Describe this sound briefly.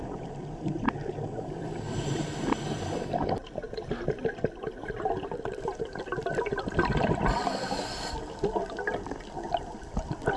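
Muffled underwater noise of a scuba dive: a constant rumbling gurgle of a diver's regulator and exhaled bubbles.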